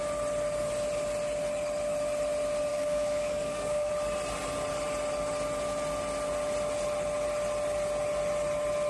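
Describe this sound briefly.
Rice mill plant machinery running: a steady, loud mechanical drone of motors and fans with a constant whine held throughout.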